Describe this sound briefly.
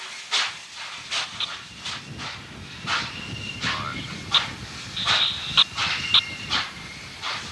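Norfolk & Western J-class 611 steam locomotive at close range.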